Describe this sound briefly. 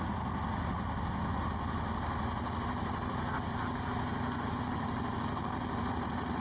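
The three BMW radial engines of a Junkers Ju 52/3m trimotor running at taxi power.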